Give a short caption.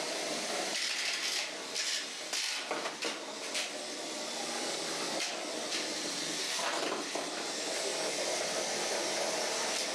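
Antweight combat robots fighting: small electric drive motors whine while the robots ram, scrape and clatter against each other and the clear plastic arena walls, with frequent sharp knocks.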